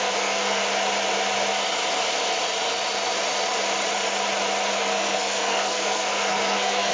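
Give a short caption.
Warrior W0506 combination belt-and-disc sander running steadily, a motor hum under the rush of the spinning belt and disc.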